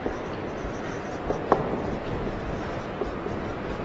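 Whiteboard marker writing on a whiteboard: faint rubbing strokes, with a couple of light clicks about one and a half seconds in.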